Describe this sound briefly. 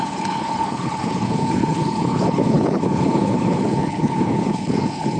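Kubota B2741 mini tractor's three-cylinder diesel engine running steadily under load while pulling a seed drill, with a steady high whine over the engine note.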